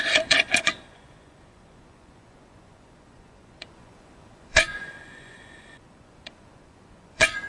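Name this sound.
air rifle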